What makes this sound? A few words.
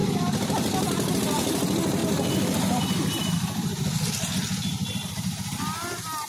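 motorcycle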